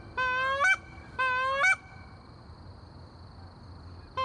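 Hunter's goose call blown to sound like Canada goose honks: three loud two-note honks about half a second long, each a held note that breaks sharply upward at the end, two a second apart early and one near the end, calling to a passing flock.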